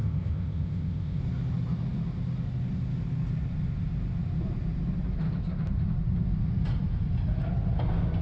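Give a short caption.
Heavy diesel demolition machinery running with a loud, steady low rumble.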